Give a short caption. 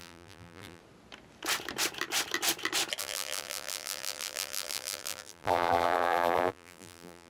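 Hand sanding.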